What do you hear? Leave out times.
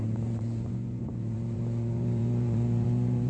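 Small boat's engine running steadily underway.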